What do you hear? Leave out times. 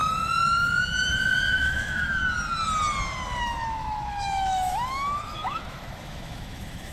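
Volvo FL280 fire engine's siren sounding a wail.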